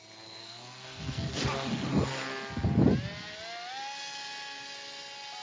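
RC paramotor trike's motor and propeller running up for takeoff: a whine that rises in pitch about three and a half seconds in, then holds steady at high power. Before that, a few loud gusty rumbles of wind noise on the microphone are the loudest sounds.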